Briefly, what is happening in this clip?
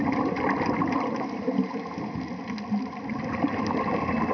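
Scuba diver breathing through a regulator underwater.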